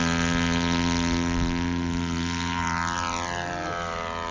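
Four-stroke nitro glow engine of an RC model airplane running at high throttle on its takeoff run, a steady buzz whose pitch falls and level sinks over the last couple of seconds as the plane moves away.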